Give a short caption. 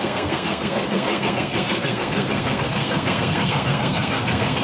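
Rail King remote-control toy train running along plastic track through shallow water: a steady rattling hiss of its small motor, wheels and the water around the track.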